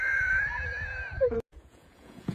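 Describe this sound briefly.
A dog splashing and thrashing in a muddy puddle.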